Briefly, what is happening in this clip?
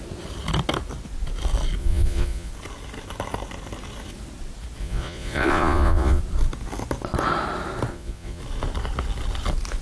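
Dry leaves crinkling and crunching between cloth-gloved fingers close to the microphone, in irregular bursts of crackle with quieter stretches between.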